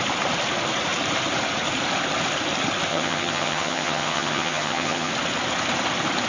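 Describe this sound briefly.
Steady rushing and gurgling of water flowing in a small stream.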